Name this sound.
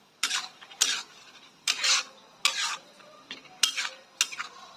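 stirring spoon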